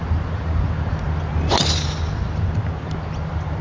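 Driver striking a golf ball off the tee: one sharp crack a little under two seconds in, with a brief high ringing tail.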